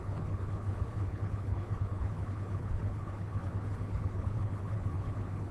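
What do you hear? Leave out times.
Steady low hum of background noise, with a few faint clicks.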